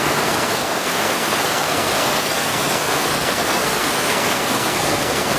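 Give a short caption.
Steady, loud rush of turbulent water in a canal lock chamber.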